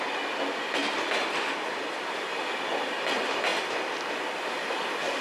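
TGV Réseau high-speed trainset rolling slowly past, with a steady rolling noise from its wheels. Over it come sharp clicks in pairs, one pair about every two and a half seconds, as the two axles of each articulated bogie between the cars cross a joint in the track.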